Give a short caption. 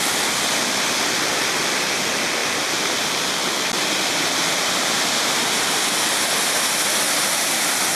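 Waterfall and mountain stream water running.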